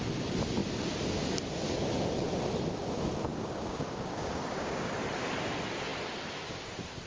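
Heavy surf from a hurricane swell breaking on a sandy beach, with a loud rushing wash that eases off over the last few seconds.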